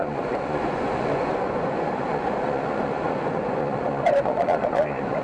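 Steady rush of air over the canopy of an SZD-50 Puchacz two-seat glider in flight, heard from inside the cockpit. About four and a half seconds in, a short sound with a wavering pitch and a few clicks rises briefly above it.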